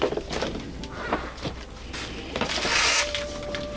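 Hard pieces of white-chocolate cookies-and-cream bark being picked out of a plastic bag: scattered light clicks and knocks, then a louder plastic rustle about three seconds in.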